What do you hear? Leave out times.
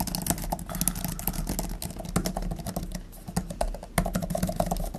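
Continuous typing on an Apple Magic Keyboard for iPad Pro: rapid, irregular key clicks.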